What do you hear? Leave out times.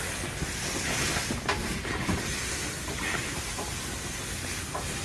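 Hands rustling and handling a padded fabric bag while pulling a cable through it, with a couple of light knocks.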